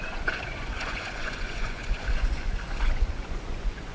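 Water sloshing around a dog wading through a shallow river, heard from a GoPro strapped to the dog's head, under a steady low rumble of wind and movement on the microphone.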